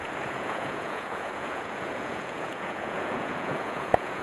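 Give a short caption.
Sea waves washing against a rocky shore: a steady rush of surf, with some wind on the microphone. Two short sharp clicks sound late on.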